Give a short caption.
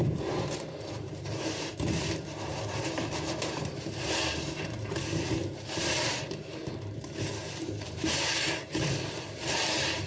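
Soapy sponges loaded with a recycled cleaner mix of Comet powder, glitter, paint and seed beads, squeezed and wrung by hand.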